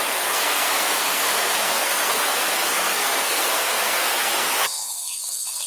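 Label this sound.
stream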